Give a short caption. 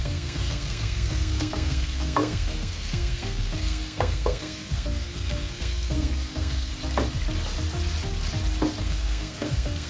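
Chicken pieces frying with a steady sizzle in oil in a nonstick pan as a spatula stirs and turns them, with several sharp knocks of the spatula against the pan. The raw chicken is being seared until its blood is cooked off.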